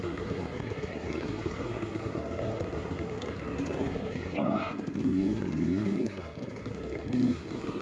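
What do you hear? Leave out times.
Beta X Trainer 300 two-stroke dirt bike engine revving up and down in low gear over rocks and roots, the clutch being slipped to keep the power smooth and the tire from spinning.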